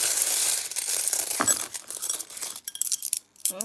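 A heap of British coins clinking and jingling as a hand digs through them. The clinking is dense for about two seconds, then thins to a few scattered clinks.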